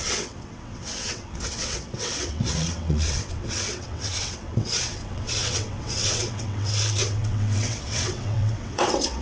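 Soft rubbing strokes over tightly coiled type 4 hair as it is smoothed down into a high puff, about two strokes a second. A sharp click sounds near the end.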